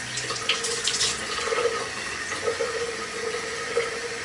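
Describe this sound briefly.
Bathroom sink tap running steadily.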